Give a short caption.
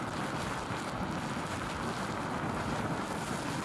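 A dried burger burning violently in molten potassium chlorate, a loud, steady rushing hiss like heavy rain. The chlorate is breaking down and releasing oxygen, which drives the fierce combustion.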